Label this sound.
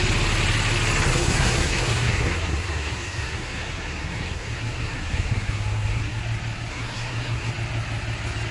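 tractor engine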